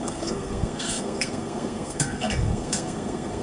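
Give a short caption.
Metal spoon and fork clinking against a large stainless steel bowl of noodle soup: about ten scattered light clinks.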